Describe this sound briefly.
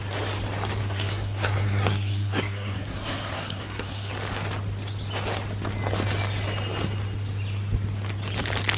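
Footsteps crunching and rustling through dry leaf litter on a forest floor, irregular steps throughout. A steady low hum runs beneath them.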